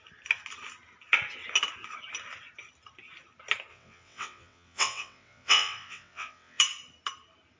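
Metal spoon stirring curd in a glass bowl, clinking against the glass about ten times at irregular intervals, with a short stretch of softer scraping early on.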